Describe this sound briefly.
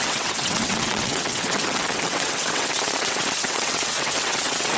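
Heavy rain pouring steadily onto a flooded street, a dense hiss of drops splashing on water and pavement.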